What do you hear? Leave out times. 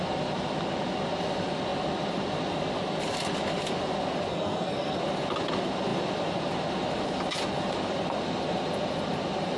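Steady hum of an idling car heard inside its cabin, with a few scattered clicks and knocks.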